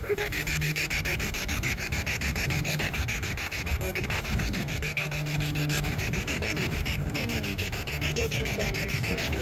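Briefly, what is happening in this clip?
Steady crackling static from a ghost-hunting spirit box sweeping rapidly through radio stations, with stretches of faint hum.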